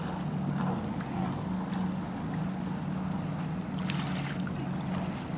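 A steady low mechanical drone, like a distant engine, with a brief soft rush of noise about four seconds in.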